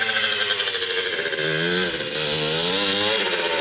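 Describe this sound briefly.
Suzuki RM60's 60cc two-stroke single-cylinder engine revving up and down over and over, its pitch rising and falling.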